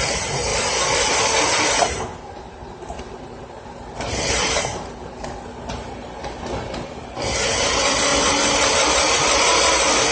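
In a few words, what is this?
aerosol spray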